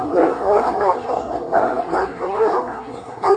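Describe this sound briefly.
Many kennel dogs barking, their barks overlapping without a break.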